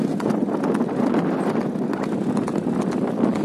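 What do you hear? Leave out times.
Horse's hooves clip-clopping on an asphalt road, a quick, uneven run of hoof strikes over a steady rushing noise.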